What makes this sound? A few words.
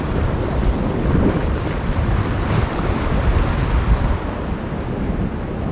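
waves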